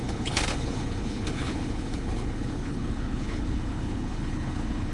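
Steady low rumble inside a motorhome cab with the vehicle's engine running. A brief rustle comes about half a second in.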